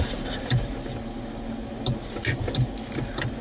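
Scattered light metallic clicks and taps of pliers against the tractor's clutch pedal linkage and spring while hooking on a stiff clutch return spring. One sharper tap comes about half a second in, and a few more come close together around two seconds in.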